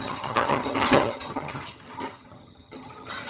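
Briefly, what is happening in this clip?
Irregular clattering knocks and scrapes from handling live land crabs with metal tongs at an aluminium cooking pot.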